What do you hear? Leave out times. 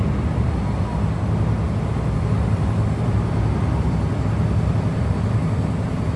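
Scania V8 diesel truck engine running steadily on the road, a constant low drone with tyre and road noise.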